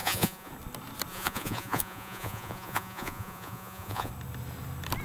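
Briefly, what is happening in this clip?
Handling noise from a handheld camera: scattered clicks, knocks and rubbing against the microphone over a low steady rumble.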